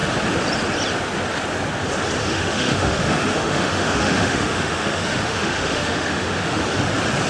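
Small waves washing onto a shallow sandy beach, a steady surf noise with wind buffeting the microphone.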